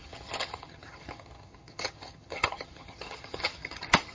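Small folding cardboard box being opened by hand: paperboard flaps sliding and scuffing against each other, with a few sharp clicks, the loudest near the end.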